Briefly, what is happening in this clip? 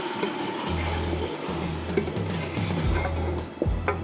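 Wooden spoon stirring a spice masala of ginger-garlic paste, ground almonds and onion in a pressure-cooker pot, over a steady sizzle of the masala frying.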